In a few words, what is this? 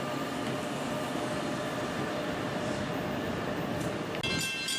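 train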